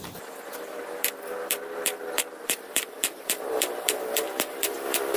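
Kitchen knife slicing through a peeled banana and tapping the wooden cutting board with each cut: a steady run of sharp clicks, about three or four a second, that starts about a second in.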